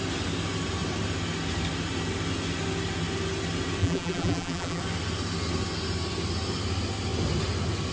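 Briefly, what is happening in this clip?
Steady hum of running machinery in a machine shop, with several steady tones held throughout and a few faint knocks.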